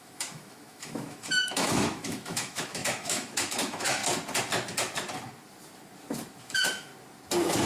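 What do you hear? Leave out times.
Clicks, rattles and knocks from a door's metal lever handle and the wooden door as a toddler tugs and pushes at the handle.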